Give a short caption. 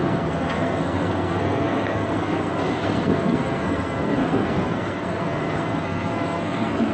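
A train passing.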